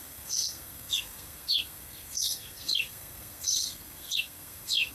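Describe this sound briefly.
House sparrow chirping.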